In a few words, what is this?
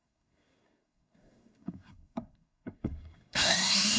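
saw, drill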